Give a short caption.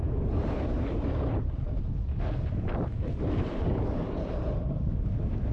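Wind buffeting an action camera's microphone: a loud, steady low rumble with a rushing hiss that swells and dips.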